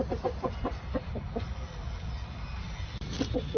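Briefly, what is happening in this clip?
Chickens clucking softly.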